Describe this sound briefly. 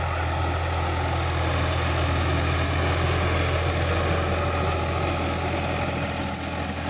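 Sonalika Supreme DI-50 RX tractor's diesel engine running steadily as the tractor drives along, a constant low drone that grows a little louder as it draws near.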